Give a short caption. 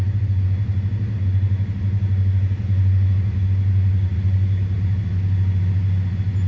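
Approaching freight train's diesel locomotive.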